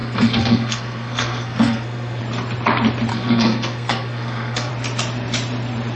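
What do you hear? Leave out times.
Computer keyboard keys clicking in irregular runs of quick keystrokes as code is typed, over a steady low hum.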